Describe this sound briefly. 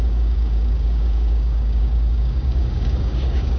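Steady, loud flight-deck noise of a Boeing 737-300 on approach: a deep, even rumble with airflow hiss over it.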